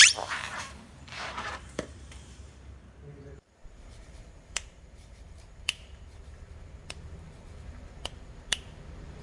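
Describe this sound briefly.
Rubber ducks squeaking in high, wavering squeals as a car tyre presses them flat.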